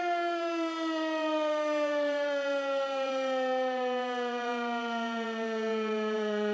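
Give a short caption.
ASC T-121 electromechanical tornado siren sounding a short alert.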